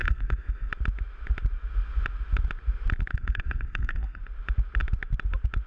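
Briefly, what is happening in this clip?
Downhill mountain bike ridden at race speed over a dry dirt track, heard from a helmet-mounted camera: wind buffeting the microphone under a constant rattle of clacks and knocks from the bike over the bumps.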